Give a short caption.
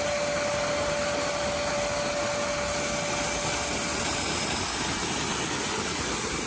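Vacuum cleaner running steadily, air rushing through a hose into a LEGO supercharger, with a steady whine over the hiss.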